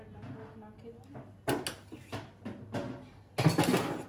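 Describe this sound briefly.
Steel ladle stirring a steel pan of boiling dates and tamarind, with irregular clinks, knocks and scrapes of metal on metal.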